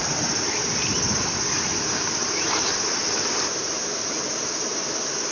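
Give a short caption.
Steady, high-pitched chorus of summer insects.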